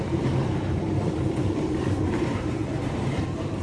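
Clothing being rummaged through in a thrift-store bin, with faint scattered rustles, over a steady low background rumble.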